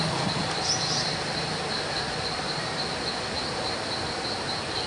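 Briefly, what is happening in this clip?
Outdoor nature ambience: a steady high insect trill throughout.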